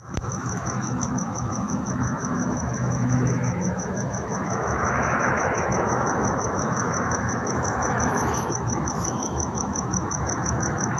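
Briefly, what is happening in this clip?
A cricket chirping in a steady, even, high-pitched rhythm over a faint low hush of background noise.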